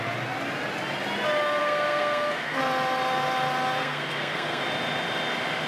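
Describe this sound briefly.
Class 55 Deltic locomotive's two-tone horn sounded from inside the cab.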